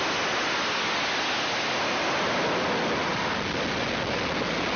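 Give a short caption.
Lockheed Martin F-35B's F135 jet engine and lift fan at high power, a loud steady roar with a rising whine, as the jet makes a short takeoff run along a ship's deck.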